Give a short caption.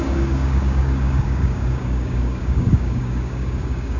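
Steady low rumble of vehicle noise.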